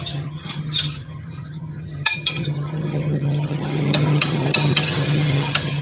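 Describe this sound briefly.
Hammer striking a metal punch held against the Yamaha Jupiter Z's centrifugal clutch shaft, driving the clutch boss (collar) into place.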